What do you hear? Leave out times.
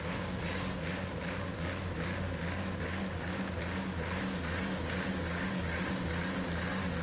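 An Oliver 77 tractor's six-cylinder engine pulling hard under full load while it drags a weight-transfer sled, running steadily with an even pulsing beat.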